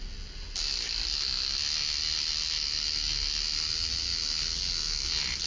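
Beard trimmer motor with its cutting head removed switches on about a second in and buzzes steadily at a high pitch. Its vibration shakes the screwgate carabiner hanging beneath it, winding the gate sleeve closed.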